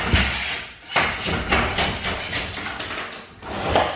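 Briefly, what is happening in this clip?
Irregular scraping and knocking of a hand tool on skirting board, as old adhesive and debris are cleaned off the back of the boards.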